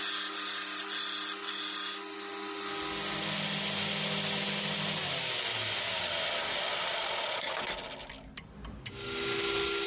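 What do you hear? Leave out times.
Electric power tool running steadily, working a steel blade blank down to its profile, with the noise of tool on metal coming and going over a steady motor hum.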